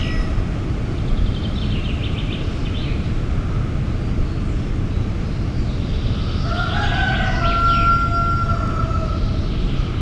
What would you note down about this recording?
Schloss, Ostrau, park, rooster, poultry farm, fertilizer, rural, Background Listening Post